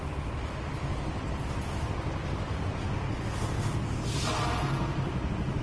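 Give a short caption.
Yamaha XMAX 300 scooter's single-cylinder engine running steadily at low speed.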